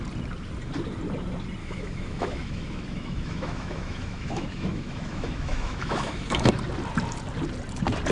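Water lapping against a small boat's hull, with wind on the microphone and a few light knocks, more of them near the end.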